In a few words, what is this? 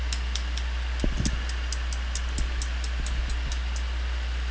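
clicks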